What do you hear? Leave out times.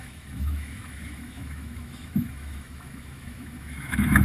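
Steady low wash of a sailing yacht under way, water moving along the hull with some wind noise, broken by a few short knocks from the boat.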